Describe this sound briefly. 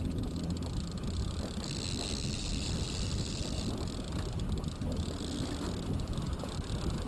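Boat engine running steadily at trolling speed, with wind buffeting the microphone and wash off the stern.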